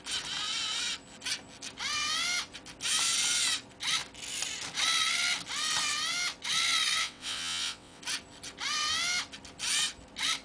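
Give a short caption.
Lego Mindstorms NXT servo motors whining in many short runs, the pitch wavering as each starts and stops, with clicks between runs, as the robot's arms flip, rotate and turn a Rubik's Cube.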